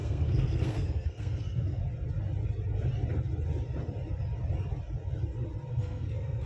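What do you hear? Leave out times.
Steady low rumble of a bus's engine and tyres heard from inside the moving cabin.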